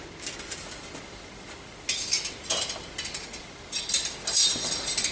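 Steel bandsaw blade being twisted by hand into coils, its loops and teeth clicking and rattling against each other. A few light clicks come first, then after a short pause a busier run of metallic rattling that peaks near the end.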